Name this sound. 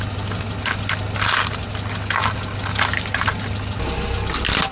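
car tyre crushing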